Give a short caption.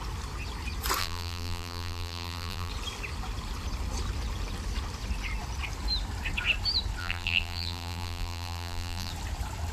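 Shallow creek water trickling over rocks.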